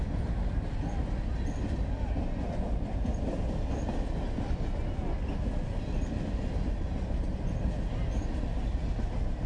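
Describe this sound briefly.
Freight cars of a passing freight train rolling by at close range: a steady rumble of steel wheels on rail with clickety-clack over the rail joints.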